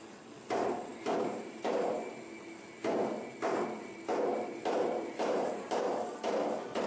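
Eleven sharp, evenly paced strikes on metal, like hammer blows, starting about half a second in and then coming a little under a second apart, each ringing briefly. A steady hiss from the lit oxyacetylene torch heating the body lead runs underneath.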